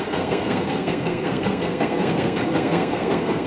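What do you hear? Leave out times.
New York City 7 train R188 subway car running, heard from inside the car: a steady loud rumble and clatter of wheels on the rails.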